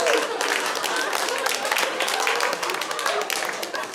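Audience applauding and laughing after a punchline, the clapping and laughter dying away over a few seconds.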